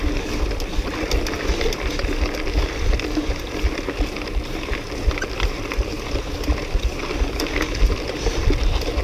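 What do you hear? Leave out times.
Mountain bike ridden over a loose gravel track, heard from the bike itself: tyres crunching on stones and the bike rattling over bumps, under a steady low rumble.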